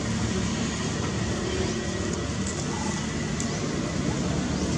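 Steady low drone of a distant engine over outdoor background noise, with a few faint ticks in the middle.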